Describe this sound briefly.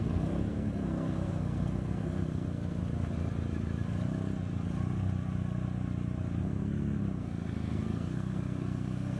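Can-Am Outlander XMR ATVs' V-twin engines running at low throttle as they crawl through deep mud water.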